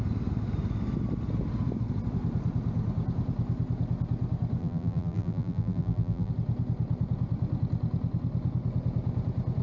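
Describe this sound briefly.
Honda Rebel 500 parallel-twin engine heard from the rider's seat, running at a steady low beat while stopped in traffic.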